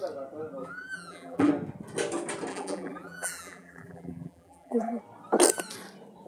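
Budgerigar chirping and chattering in short scattered bursts, with a quick run of high falling chirps about a second in and a few short calls near the end.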